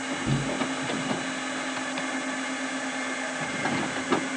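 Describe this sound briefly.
A steady low mechanical hum with a few light knocks and clatter.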